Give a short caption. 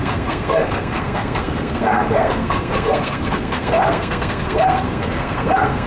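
Felt-tip alcohol marker colouring on cardstock.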